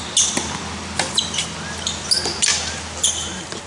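Tennis rally on a hard court: sharp racket strikes and ball bounces, with short high-pitched squeaks of tennis shoes on the court surface, over a steady low hum.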